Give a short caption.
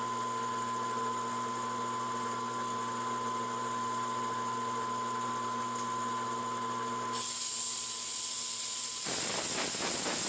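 Grizzly G4003G gunsmithing lathe running steadily during single-point threading, with a constant gear whine.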